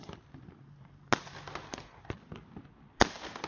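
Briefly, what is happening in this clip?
New Year's Eve fireworks and firecrackers going off.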